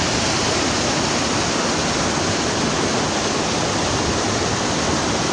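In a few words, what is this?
waterfall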